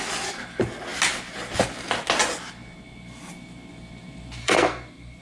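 Rustling and light knocks from a cardboard box and its contents being handled, with a louder sharp knock about four and a half seconds in.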